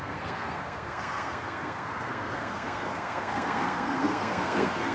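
Outdoor city ambience: a steady rumble of traffic, growing a little louder over the last couple of seconds.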